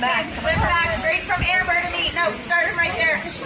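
People talking throughout, with no other sound standing out above the voices.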